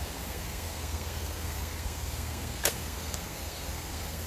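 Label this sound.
slingshot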